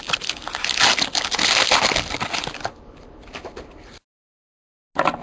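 Foil wrapper of a trading card pack crinkling and tearing as it is ripped open. It fades to faint card handling about three seconds in, then the audio cuts out completely for about a second near the end.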